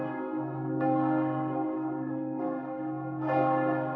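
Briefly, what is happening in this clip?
Two swinging church bells ringing together in full peal, heard close up in the belfry.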